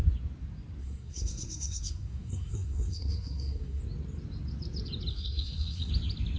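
Small songbirds calling: quick high chirps in short runs, a fast trill about a second in and a longer trill near the end, over a steady low rumble that is loudest just after the start.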